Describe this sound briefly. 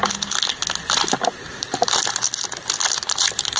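Paper leaflets and packaging rustling and crinkling as they are handled.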